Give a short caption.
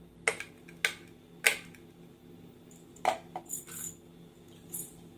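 Plastic pill bottles being handled: tablets rattling inside and caps clicking, as short clattery rattles early on and a string of separate sharp clicks later, with quiet gaps between.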